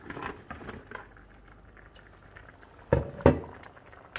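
Tomato curry sauce with crab pieces simmering and bubbling in a pot on the stove. About three seconds in, a utensil knocks twice sharply against the pot, and a brief rattle follows about a second later.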